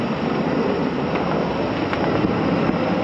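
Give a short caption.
Sikorsky S-64 Skycrane heavy-lift helicopter flying low overhead, its rotors and turbine engines running steadily.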